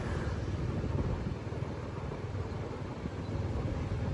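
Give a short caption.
Street traffic of motor scooters running past, a steady low rumble, with wind buffeting the microphone.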